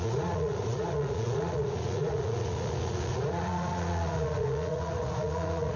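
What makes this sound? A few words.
racing car engine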